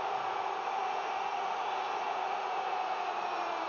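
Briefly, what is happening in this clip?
A Spanish-language football commentator's drawn-out goal cry, "gol" held on a single note over a cheering stadium crowd.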